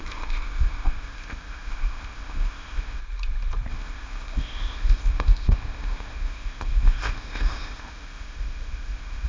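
Kayak paddle strokes in a river: water splashing and dripping off the blade, with scattered light knocks, over a steady wind rumble on the microphone.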